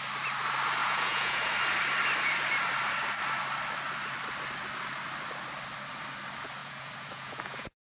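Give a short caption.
Outdoor ambience of a wooded pond: faint high chirping over a steady low hum.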